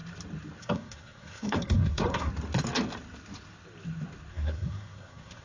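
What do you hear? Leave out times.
Water lapping against a small boat's hull.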